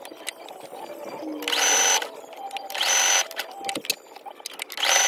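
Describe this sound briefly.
Brother electric sewing machine stitching in three short runs: two brief ones.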